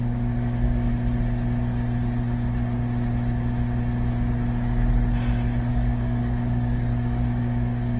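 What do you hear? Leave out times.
Hot air rework gun running steadily, its blower giving a constant hum, while it heats a microcontroller's solder joints on a circuit board to reflow them.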